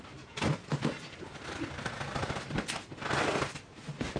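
Packing tape on a cardboard carton being slit with a box cutter: sharp snapping cracks about a second in, then a longer scratchy rip near the three-second mark.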